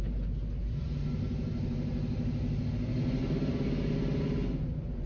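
1970 Chevrolet C-10's 350 V8 with headers and Flowmaster-style dual exhaust rumbling while the truck drives, heard inside the cab. The sound grows fuller from about half a second in and eases back near the end.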